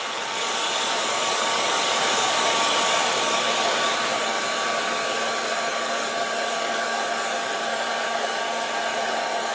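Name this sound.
hair dryer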